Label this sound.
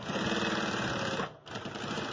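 sewing machine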